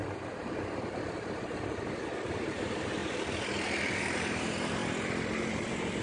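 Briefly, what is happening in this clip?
Steady road and wind noise from a moving vehicle in traffic.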